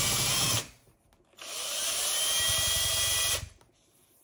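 Cordless drill boring an air hole through a thick emu eggshell. It runs for under a second, stops, then runs again for about two seconds, its pitch rising as it starts.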